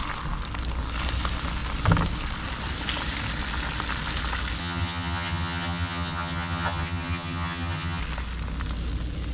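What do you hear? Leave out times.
Eggs cracked and beaten in a ceramic mug, a fast run of clinking.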